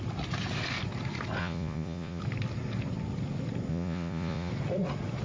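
Hands squelching and sloshing in thick mud and muddy water while groping in a flooded hole, over a steady low background rumble. A short call-like sound about four and a half seconds in.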